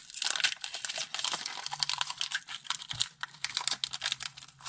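Foil wrapper of a Pokémon TCG booster pack crinkling in a dense run of rapid crackles as hands handle it and pull it open.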